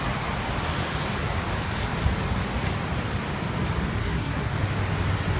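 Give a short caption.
Steady outdoor background noise: an even hiss over a low rumble, with a few faint ticks.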